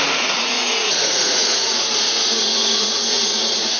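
Handheld electric power tool running continuously under load, cutting through a motorcycle fairing's mount, its motor pitch wavering slightly as it cuts.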